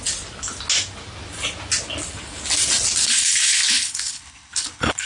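Metal chopsticks clicking and tapping against bowls and dishes during a meal, with a crackling, rustling noise lasting about a second starting around three seconds in.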